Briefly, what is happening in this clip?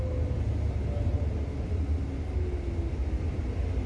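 Steady low rumble of a tour coach's engine and road noise, heard from inside the passenger cabin as the bus drives.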